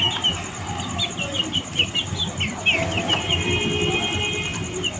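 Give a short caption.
Birds chirping: quick runs of short, high chirps.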